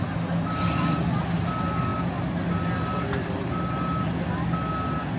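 Backup alarm beeping steadily, six even half-second beeps about once a second, over a low engine rumble.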